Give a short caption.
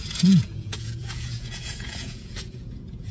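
A cheeseburger being bitten into and chewed.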